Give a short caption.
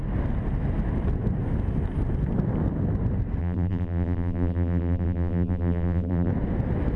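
Steady wind rush and road noise on the microphone of a rider moving along a road, loud and unbroken, heaviest in the low rumble.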